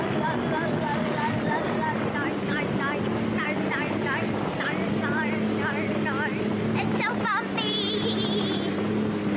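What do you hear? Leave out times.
Personal watercraft (jet ski) engine running at a steady cruising speed.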